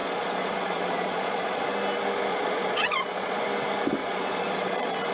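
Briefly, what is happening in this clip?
Ninja Foodi XL grill running on Air Crisp at 450°F.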